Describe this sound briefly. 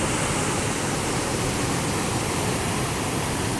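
Floodwater flowing fast over a breached embankment, a steady rushing noise.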